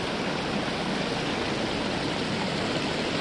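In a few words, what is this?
river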